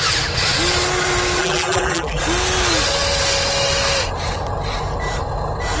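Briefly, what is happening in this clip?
Scale RC model of a Volvo EC160E hydraulic excavator: its electric hydraulic pump whines up and back down in about a dozen short spurts as the boom and bucket are worked, over a steady low rumble.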